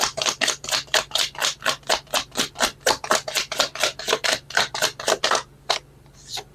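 A deck of tarot cards being shuffled from hand to hand, the cards snapping in a quick even rhythm of about four to five a second. The shuffling stops about five and a half seconds in, leaving a few faint card sounds.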